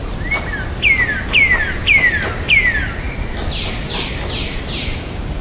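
Woodpecker calling in the distance, faint: a run of about four quick falling notes, then a second, higher run of four about a second later.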